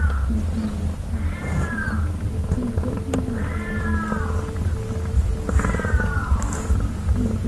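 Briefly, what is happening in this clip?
Newborn kittens mewing while the mother cat licks and nudges them.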